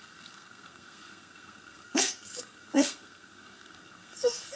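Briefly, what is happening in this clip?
Pembroke Welsh Corgi vocalising in short bark-like calls to get attention.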